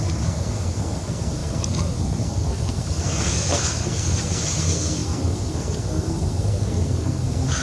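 Steady low rumble of outdoor background noise, with brief faint hissing about three and a half seconds in and again near the end.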